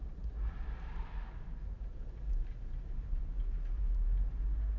while windows are open, Maribor, Slovenia - snowflakes on paper
snowflakes, paper, cars sliding on nearby street, snowplough, passers by, steps ...